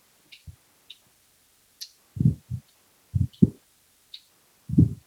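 Soft irregular taps and clicks of a stylus on a tablet screen as a word is handwritten: about half a dozen dull knocks with faint sharper ticks between them.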